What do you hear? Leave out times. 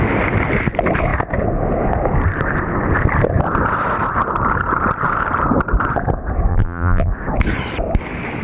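Whitewater rapid rushing loudly past a helmet-mounted camera.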